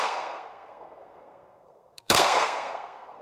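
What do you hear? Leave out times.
Ten 9mm pistol shots from a Heckler & Koch VP9.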